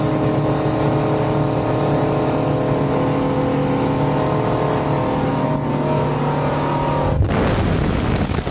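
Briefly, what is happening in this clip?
2004 Maxum 24 SC's 350 V8 engine accelerating.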